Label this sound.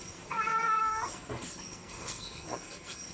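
cat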